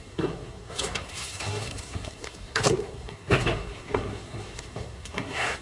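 A kitten's claws scratching and tapping on a wire cage and a plastic fitting as it clings and paws: a few faint, scattered knocks and scrapes, the sharpest about two and a half seconds in.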